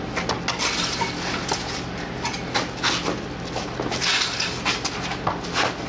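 A scuffle on a concrete floor: an irregular string of sharp knocks, slaps and shoe scrapes, the loudest hits coming near the end, over a faint low hum.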